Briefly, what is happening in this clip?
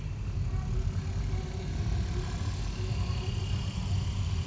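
Car moving through city streets, heard from inside the cabin: a steady low engine and road rumble.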